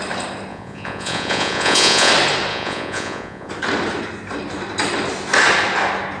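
Handling noise from work at a ceiling vent done from an aluminium stepladder: a series of rasping, scraping strokes, each starting suddenly and fading. The loudest comes about one and a half seconds in, and another near the end.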